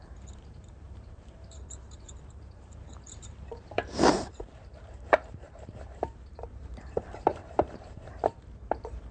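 Wooden rolling pin rolling out dough on a round steel board, clicking and knocking against the metal at irregular intervals from about halfway on. Before that, a short, louder scraping clatter about three and a half seconds in.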